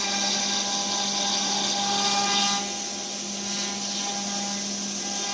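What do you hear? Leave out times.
CNC router's electric spindle whining steadily as its bit carves a panel pattern into a wooden board.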